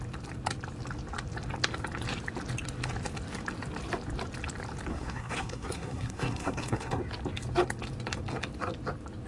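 Thick chopped-garlic sauce bubbling and popping in a pan as it simmers and is stirred with a wooden spatula, with faint, irregular crackles and small pops throughout. It is being reduced to a jam-like thickness.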